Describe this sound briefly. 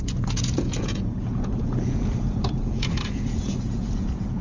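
Steady low rumble on a small boat.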